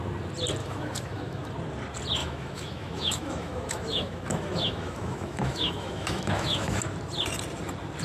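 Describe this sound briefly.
Spoon clicking and scraping against a steel plate while eating.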